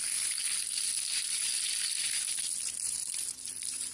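Water from a garden hose pouring and splashing onto a bed of wet charred wood chips (biochar), a steady hiss that turns briefly quieter about three and a half seconds in.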